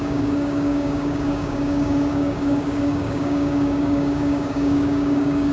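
Centroid 5-axis CNC mill machining a billet aluminum cylinder head: a steady high whine from the spindle and cutter over an even hiss of coolant spray.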